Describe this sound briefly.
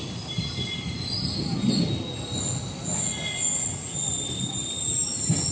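Indian Railways passenger train's wheels squealing in several thin, wavering high tones over a steady low rumble as the train rolls in to stop at a station platform.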